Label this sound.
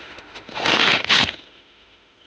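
rustling leaves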